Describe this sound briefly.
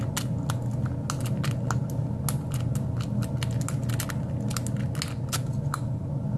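Bogota lock-picking rake scrubbed and rocked in the keyway of a Wilson Bohannan brass padlock under tension.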